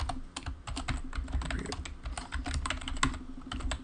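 Typing on a computer keyboard: a quick, uneven run of about a dozen key clicks as a password is entered.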